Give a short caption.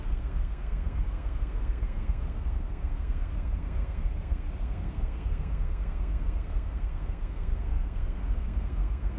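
Steady low rumble of background noise, unchanging throughout, with no distinct events.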